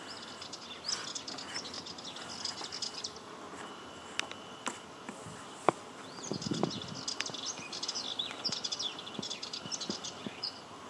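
Sardinian warbler singing: bursts of fast, scratchy chattering phrases, with a gap of a few seconds in the middle. A few sharp clicks and a brief low rumble come during that gap.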